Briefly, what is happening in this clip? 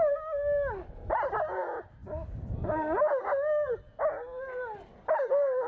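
German Shepherd-type dog barking and yelping in a rapid series of high-pitched calls, some clipped and some drawn out, aroused by a man approaching it in guard-dog protection training.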